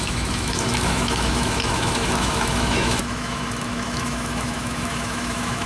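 Faucet water running and splashing into a sink as a small porous brass filter element is rinsed in the stream. The splashing softens a little about halfway through.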